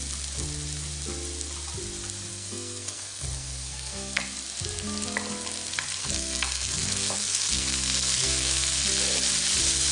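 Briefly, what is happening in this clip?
Onions, garlic and diced tomatoes sizzling in hot oil in a non-stick frying pan, stirred with a wooden spatula that scrapes and taps against the pan.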